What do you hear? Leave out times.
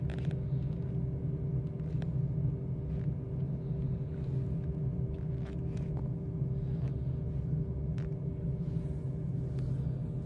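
Inside a moving Thalys high-speed train.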